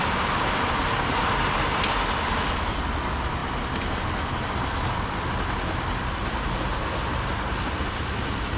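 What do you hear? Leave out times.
Steady low rumble of a petrol-station forecourt.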